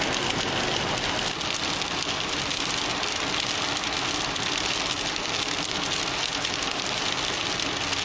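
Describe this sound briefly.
Heavy rain pelting a car's roof and windshield, heard from inside the moving car, with tyre and engine noise underneath.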